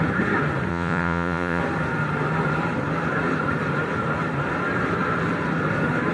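Two-stroke engine of a 1998 Kawasaki SXi Pro stand-up jet ski running steadily at part throttle, over the rush of water along the hull. This is around a third of the throttle, where the ski starts bouncing (porpoising) on the water.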